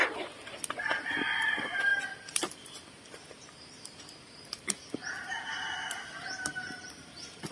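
A rooster crowing twice, each crow a held call of over a second, first about half a second in and again past the middle. Scattered sharp pops and crackles from a fire of dry coconut fronds and husks.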